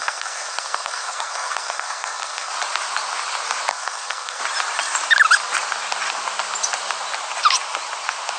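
Fast-forwarded outdoor recording of a walk: a quick, irregular patter of small clicks over a faint hiss, with a couple of brief squeaky chirps about halfway through and near the end.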